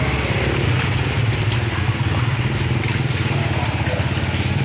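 A small engine running steadily, a low rumble, with a few faint clicks over it.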